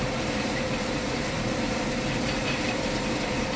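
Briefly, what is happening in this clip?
Gleaner M2 combine running under load while cutting soybeans, heard from inside the cab.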